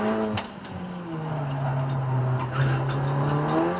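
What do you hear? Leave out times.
Audi TT race car's engine heard from inside the cabin at speed.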